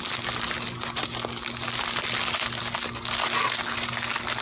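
A plastic mailing envelope being crinkled and torn open by hand: a run of small crackles, with two sharper snaps a little past the middle.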